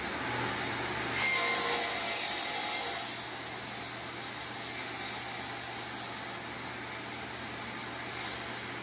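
Table saw running and cutting plywood: the noise grows louder for about two seconds as the blade goes through the board, then the saw runs on steadily.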